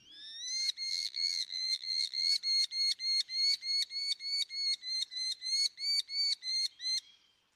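Merlin calling: a rapid, even series of sharp, high notes, about four a second, swelling in over the first second and stopping about seven seconds in.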